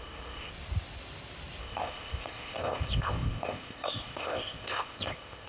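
Wooden spatula stirring chopped tomatoes, shallots and curry leaves in a metal kadai, knocking and scraping against the pan several times from about two seconds in.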